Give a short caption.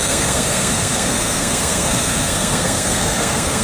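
Flooded river water rushing through the open sluice shutters and over the weir of a dam: a loud, steady rush of turbulent water.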